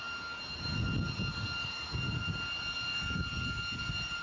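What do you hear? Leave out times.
De Havilland Vampire T11's Goblin turbojet whining steadily as the jet taxis and turns on the runway, over an uneven low rumble.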